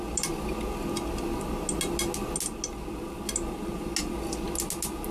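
Irregular small sharp pops and crackles, about a dozen over a few seconds, over a steady low hum, from a quartz tube being rinsed with hydrochloric acid. They come from the acid reacting with magnesium silicide that the red-hot magnesium is thought to have made with the glass, giving off silane.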